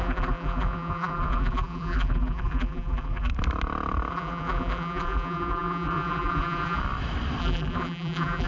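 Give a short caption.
Dirt bike engine on a motocross track, revving hard and backing off again and again as the throttle opens and closes, with pitch sweeps as it winds up, over a steady low rumble.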